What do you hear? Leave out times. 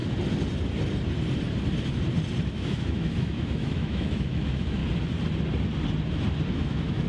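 CN freight train's cars rolling past close by: a loud, steady noise of steel wheels on rail.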